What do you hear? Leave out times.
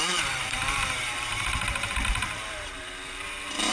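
Yamaha YZ85 dirt bike's two-stroke engine being ridden hard, its pitch climbing and falling again and again as the throttle is opened and shut.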